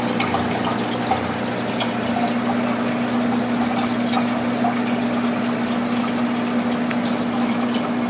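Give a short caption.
Aquarium filter running in a turtle tank: a steady low motor hum under water trickling and dripping at the surface, with many small scattered drips and plinks.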